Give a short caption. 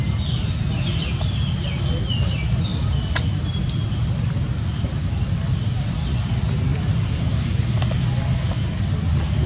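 Steady chorus of insects: a high, shrill, finely pulsing drone that never lets up, over a low rumbling background.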